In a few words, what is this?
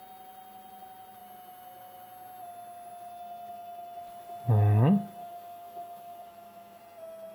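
stepper motor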